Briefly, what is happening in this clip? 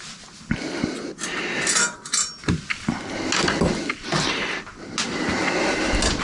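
Irregular metallic clinks, knocks and clatters of a bicycle's steel cassette sprockets and a chain whip being handled while the two-piece cassette is taken off the rear wheel.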